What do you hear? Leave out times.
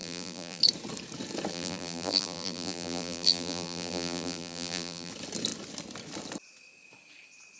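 Two-stone hand mill grinding grain.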